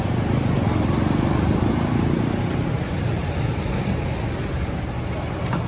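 Steady rumble and road noise of a moving vehicle, even throughout.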